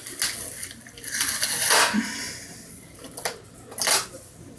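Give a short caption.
A scattering of sharp clicks and knocks, six or so.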